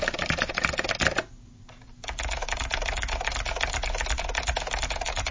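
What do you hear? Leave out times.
Fast typing on two vintage Alps-switch keyboards in turn: a Leading Edge DC-2014 with blue Alps switches, and a custom Apple IIc keyboard with Amber Alps SKCM switches in a wooden case.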